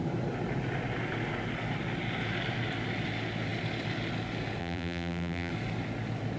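Steady outdoor background noise: a constant low rumble with a hiss that swells in the middle and fades again.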